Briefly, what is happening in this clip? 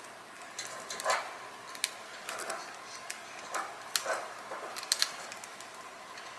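Budgie nibbling dry sourdough toast with its beak.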